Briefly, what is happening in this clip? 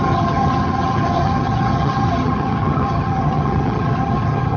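Roller coaster train running along its steel track.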